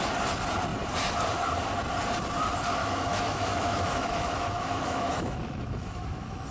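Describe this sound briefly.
Zürich tram heard through an open window, running along street rails with a steady hum and rumble.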